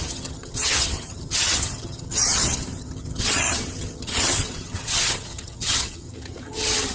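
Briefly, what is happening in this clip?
Soft grass broom sweeping dry grass and leaf litter across a dirt yard.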